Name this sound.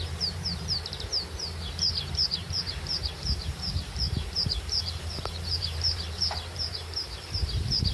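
bird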